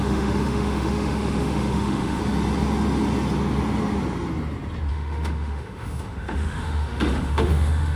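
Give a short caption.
Autocar ACX garbage truck with a Heil front-loader body and Curotto-Can arm.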